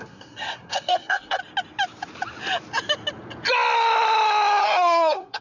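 A woman laughing hard: a fast string of short 'ha' bursts, then, about three and a half seconds in, a long, high, squealing laugh that slowly falls in pitch and breaks off.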